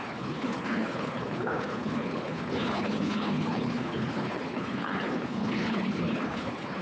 SBG, El Vilar - Granja de cerdos